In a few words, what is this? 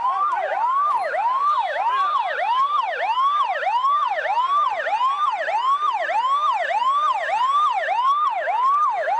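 siren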